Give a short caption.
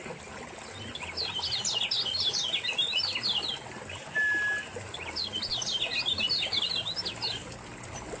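Kecial kuning (yellow white-eye) lure recording.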